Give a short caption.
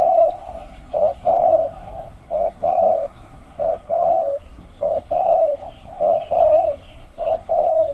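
Spotted doves cooing, phrase after phrase in a steady run with barely a break.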